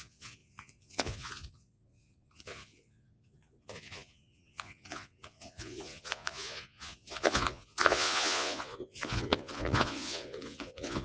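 Hands crumbling and squeezing clumps of dry ash in a plastic tub: a string of short, gritty crunches and crumbles. About seven and a half seconds in comes a longer, louder stretch of crumbling.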